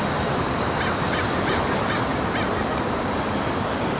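Crows cawing repeatedly and irregularly over a steady background rush.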